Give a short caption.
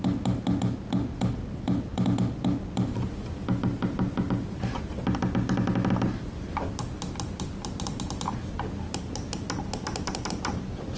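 Razer Basilisk Mercury White gaming mouse's buttons clicking in a click test, in runs of rapid, crisp clicks with short pauses between them.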